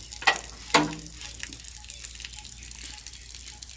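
Water hissing and gushing out at a tractor's rear tyre valve as the tyre's water ballast is let out, with two brief sharp knocks about half a second and a second in.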